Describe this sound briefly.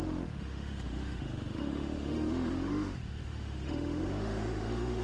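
Onboard sound of a racing engine at full effort through a race lap, revving up and falling off again and again as the vehicle accelerates and slows.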